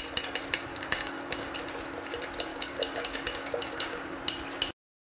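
A spoon stirring inside a bottle of milk to dissolve flour, clinking against its sides in quick, irregular taps over a faint steady hum. The sound cuts off suddenly near the end.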